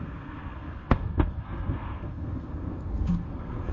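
Two sharp firework bangs about a third of a second apart, a little over a second in, over steady low background rumble.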